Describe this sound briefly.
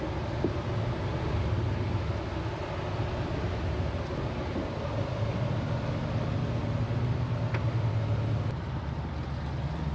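Jeep engine running at rock-crawling speed, a steady low rumble.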